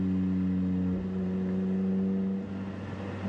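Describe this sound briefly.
Toyota Camry four-cylinder engine running through a Magnaflow Street Series cat-back exhaust while driving. The exhaust note climbs in pitch under throttle and drops back several times.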